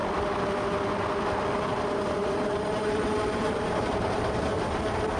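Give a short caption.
Electric motors and propellers of a 250-size FPV racing quadcopter whining steadily.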